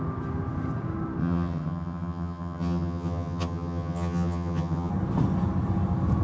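Automatic tunnel car wash running: a steady mechanical rumble and hum from the wash machinery as the hanging cloth strips sweep over a car, with a sharp click a little under three and a half seconds in.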